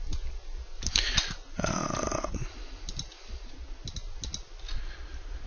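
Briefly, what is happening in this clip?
Sparse, light clicks of a computer mouse and keyboard, a few at a time, over a faint steady low hum.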